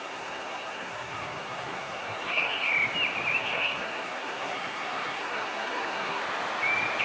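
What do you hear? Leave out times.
Mistle thrush singing.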